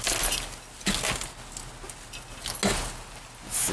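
Hands working a plant's root ball and potting soil over a plastic potting tray and metal bucket planter: a few sharp knocks, the loudest nearly three seconds in, and a short rustle near the end.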